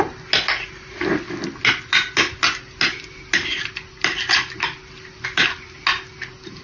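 Metal spoon stirring a thick mayonnaise and dill sauce in a ceramic bowl: irregular clinks and scrapes of the spoon against the bowl's sides, several a second.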